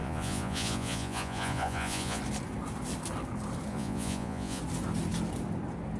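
Siberian husky moving in dry leaf litter and tamarind branches: rustling and crackling clicks from leaves and twigs, with dog sounds among them.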